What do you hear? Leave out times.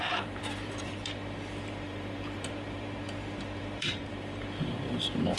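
Screwdriver backing small screws out of the metal shield on an Amiga 500 Plus motherboard.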